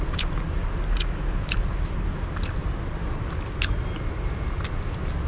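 A man chewing a mouthful of roast rabbit meat close to the microphone: short sharp mouth clicks, irregular, about one or two a second, over a steady low rumble.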